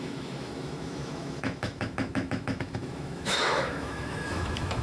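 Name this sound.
keyboard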